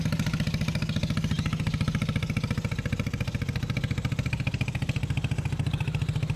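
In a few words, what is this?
boat engine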